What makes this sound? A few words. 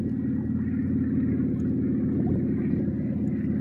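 boat engine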